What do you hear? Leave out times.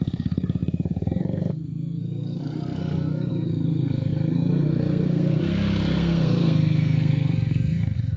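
Motorcycle engines running at close range with a steady rapid pulse.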